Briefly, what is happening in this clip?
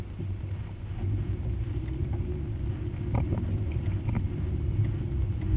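Hummer driving slowly over a rough dirt trail: a steady low engine and road rumble, with a dozen or so sharp knocks and rattles scattered through it as the truck goes over bumps.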